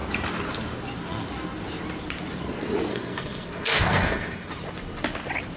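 A loud crunching bite into crispy Nashville-style hot fried chicken about four seconds in, amid faint chewing and small eating noises.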